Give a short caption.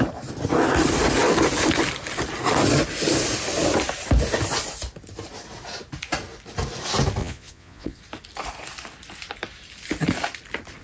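Hands unpacking a cardboard box: cardboard flaps rustling and clear plastic wrap crinkling and tearing, in short bursts with quiet gaps and a few sharp taps.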